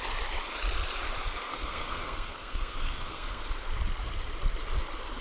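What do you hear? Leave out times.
River rapids rushing steadily, with wind buffeting the microphone in a low rumble.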